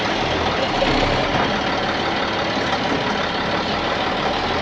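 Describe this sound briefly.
Heavy tow truck's engine idling steadily.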